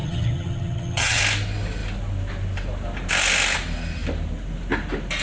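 Pneumatic impact wrench (wheel gun) on a rally car's wheel nut, firing in two short bursts about two seconds apart, over a steady low hum.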